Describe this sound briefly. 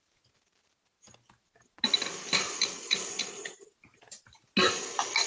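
KitchenAid stand mixer whisking whipping cream, with sharp clicks and knocks as a spatula scrapes and taps a ceramic bowl. The sound cuts in and out abruptly, with stretches of silence between short fragments.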